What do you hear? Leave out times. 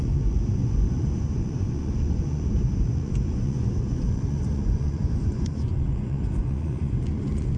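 Cabin noise inside a Boeing 737 airliner landing: a steady low rumble of engines and airflow as it comes down onto the runway and rolls along it.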